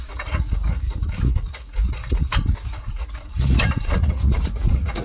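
Hydraulic trolley jack being pumped by its long handle to lift the rear of a camper trailer: an uneven series of low pumping strokes with sharp knocks.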